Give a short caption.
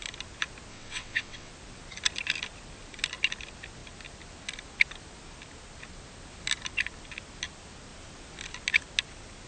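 Scattered sharp clicks and ticks, some single and some in quick clusters, over a steady hiss, picked up underwater by a fishing camera.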